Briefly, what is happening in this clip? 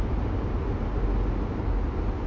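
A car driving slowly: a steady low rumble of engine and road noise.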